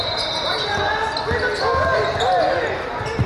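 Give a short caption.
Basketball game sounds echoing in a large gymnasium: voices of players and spectators calling out, with a basketball bouncing on the hardwood floor and a few short high-pitched squeaks or tones.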